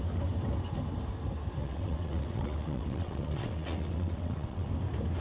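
Articulated low-floor tram running past on street track: a steady low rumble of wheels on rail, with irregular sharp clicks from the wheels on the track.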